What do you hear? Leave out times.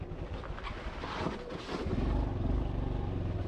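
Motorcycle engine running at low speed as the bike rolls over a rocky dirt trail.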